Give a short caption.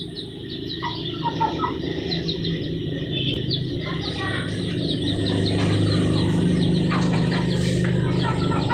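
Small birds chirping in quick, repeated notes.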